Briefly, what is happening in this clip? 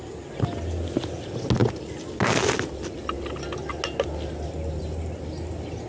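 Handling noises among the gear and shrubs.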